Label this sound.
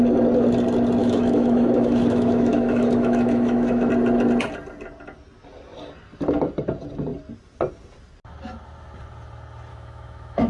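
drill press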